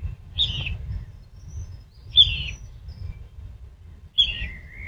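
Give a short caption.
A bird chick calling over and over for its absent parent.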